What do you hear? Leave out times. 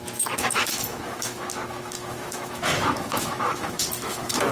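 Two dogs panting and jostling close up, with many sharp clicks and knocks scattered through.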